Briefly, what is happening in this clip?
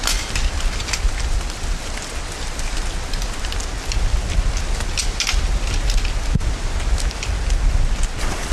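Nylon tent fabric rustling and crinkling as a large tent is collapsed and folded, scattered crackles over a steady rushing noise.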